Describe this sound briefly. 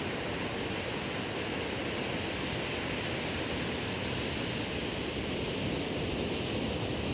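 Ocean surf breaking along a sandy beach: a steady rushing wash that swells and eases slowly.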